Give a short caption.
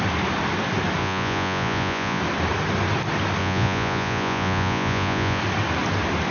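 Shallow river water rushing and splashing over rocks in a steady hiss.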